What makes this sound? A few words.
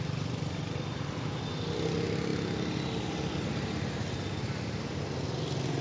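traffic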